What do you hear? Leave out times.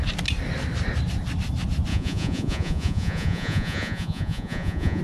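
Fingers scratching and rubbing a goat's short coat close to the microphone.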